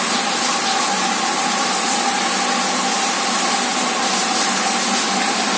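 Steady room noise: an even hiss with a constant low hum and a faint steady whine, like a fan or other running appliance, with no changes or sudden sounds.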